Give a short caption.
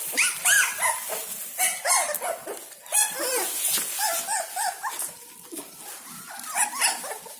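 A litter of puppies whimpering and yelping while they crowd under their mother to suckle.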